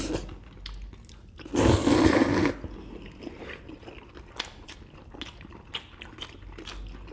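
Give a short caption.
Close-up eating sounds: steady chewing of dumplings and spicy bibim noodles, with a few short loud slurps of noodles.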